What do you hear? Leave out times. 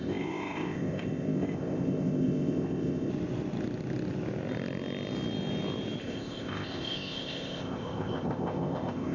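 Several small single-cylinder motorcycles, Honda Groms and pit bikes, running and revving together as they ride past, their engine notes rising and falling and overlapping.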